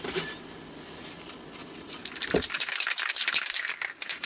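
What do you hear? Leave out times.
A small hammer tapping rapidly on the edge of a cast-iron Stanley 110 block plane to cut masking tape along it.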